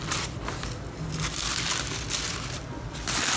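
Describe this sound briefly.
Thin tissue wrapping paper rustling and crinkling as it is unfolded by hand, in short irregular bursts.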